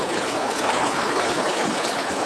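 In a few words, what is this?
river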